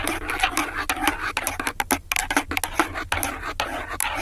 stirred mocha
Instant mocha (double choc mocha, to be precise) being stirred using a stainless steel teaspoon in a ceramic mug.
Recorded using a neumann TLM102 through a Focusrite Scarlett 8i6.
Some noise reduction applied in Adobe Audition.
coffee, cup, hot-chocolate, mocha, spoon, spoon-in-cup, spoon-in-mug-stirring, spoon-stirring, stir, stirring, stirring-hot-drink